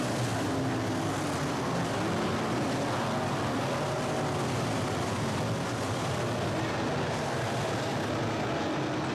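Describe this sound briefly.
A field of B-Mod dirt-track race cars running their V8 engines at racing speed, a steady loud engine noise whose pitch keeps rising and falling as the cars accelerate off the turns and pass by.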